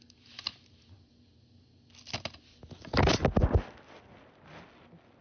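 Handling noise from a shrink-wrapped plastic DVD case: crinkling and light clicks, with a loud burst of rubbing and knocking about three seconds in.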